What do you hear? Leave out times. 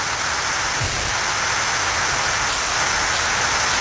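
Steady background hiss of the recording microphone.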